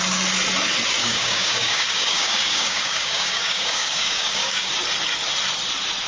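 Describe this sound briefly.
HO-scale model train running past close by: a steady rushing hiss of the wheels rolling on the rails.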